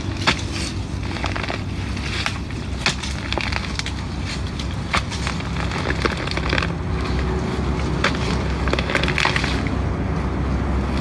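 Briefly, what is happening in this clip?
Digging at a mangrove crab burrow: about ten sharp, irregular knocks and snaps as a digging tool strikes roots and mud, over a steady low rumble.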